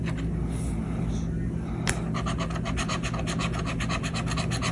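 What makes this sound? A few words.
scratch-off ticket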